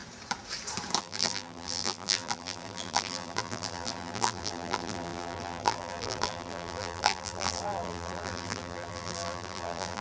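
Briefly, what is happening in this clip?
Handball rally.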